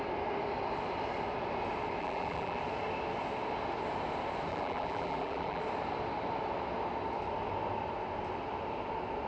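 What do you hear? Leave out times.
SMRT Circle Line Alstom Metropolis C830 train running between stations, heard from inside the passenger car with the doors closed: a continuous rolling rumble of the train under way.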